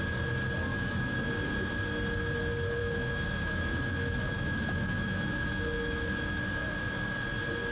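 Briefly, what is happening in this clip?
Intermac Master CNC machine running: a steady high-pitched whine.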